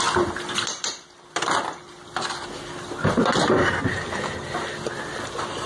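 Kitchenware clattering: a few separate clinks and knocks, the loudest about three seconds in.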